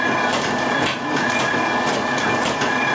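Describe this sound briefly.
Flywheel-driven pump of an old hydraulic walnut-oil press running, with a fast, regular mechanical clacking over a steady hum while the press squeezes the walnut paste.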